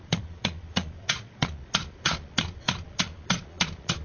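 Hammer blows driving a rivet into a cooler motor's wound stator: about thirteen quick, evenly spaced strikes, roughly three a second.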